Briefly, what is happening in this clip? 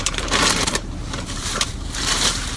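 Plastic bags and food packaging crinkling and rustling as they are handled.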